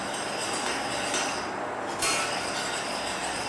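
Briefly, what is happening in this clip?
Sugar syrup boiling hard in a stainless-steel saucepan, a steady crackling hiss of bubbles.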